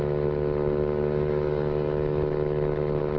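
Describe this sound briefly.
Honda BeAT scooter's single-cylinder four-stroke engine running through an aftermarket racing exhaust under acceleration.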